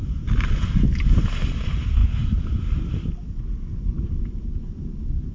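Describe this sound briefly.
Wind buffeting the microphone: a constant low rumble.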